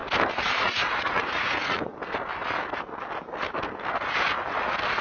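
Blizzard wind gusting over an outdoor security camera's microphone: a rushing hiss that swells and dips with each gust.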